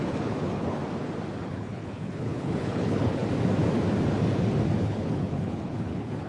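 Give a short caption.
Ocean surf breaking and washing.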